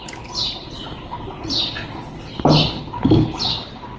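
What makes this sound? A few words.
pot lid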